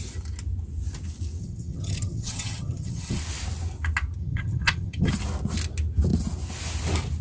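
Ratchet clicking faintly in short irregular runs as a 17 mm socket tightens the engine oil drain bolt.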